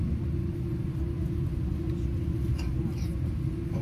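Steady low rumble of a moving vehicle heard from inside, with a constant low hum running through it.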